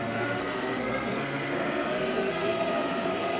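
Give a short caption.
Metal lathe's three-phase motor and headstock gearing, run by a variable frequency drive, whining as the chuck spins in reverse.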